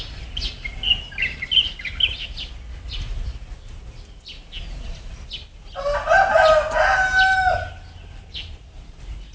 Shueilin Township, Yunlin - Small village
Crowing sounds, Birds singing, My hometown, Rode NT4+Zoom H4n
雲林縣(Yunlin County), 中華民國, 14 January 2012, 07:23